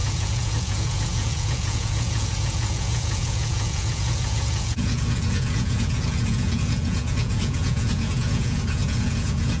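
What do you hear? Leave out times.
A Ram 1500's 5.7-litre Hemi V8, fitted with an aftermarket camshaft and long-tube headers, idling steadily. Its tone changes abruptly a few times.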